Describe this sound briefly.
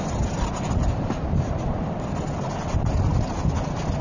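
Pink pastel crayon scratching and rubbing across drawing paper in repeated colouring strokes, with a fingertip rubbing the colour in. A steady hiss runs behind it.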